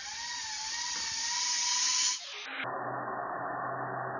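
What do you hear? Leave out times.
Zipline trolley pulley running along the cable: a wavering whine that slowly rises in pitch as it gains speed.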